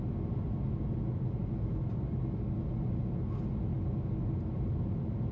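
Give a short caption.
Steady cabin noise inside a Boeing 777-300ER beside the wing: the GE90 turbofans' deep hum mixed with the rush of airflow over the fuselage, with a faint steady tone above it.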